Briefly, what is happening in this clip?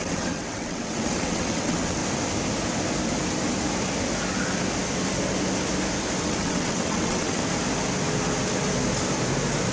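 Electric blower fan of an inflatable bouncy castle running steadily, a constant rushing air noise with a low motor hum under it.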